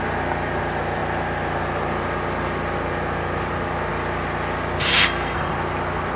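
A CN GE C40-8 diesel locomotive, the rear distributed-power unit, runs with a steady engine drone as the freight train pulls away. About four and a half seconds in there is one brief hiss.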